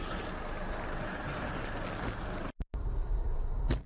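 Motorcycle ride filmed on a helmet camera: steady wind and engine noise, which stops abruptly just before two and a half seconds in. Then the rumble of a car driving with its windscreen shattered, with one sharp knock about three and a half seconds in, after which it goes quieter.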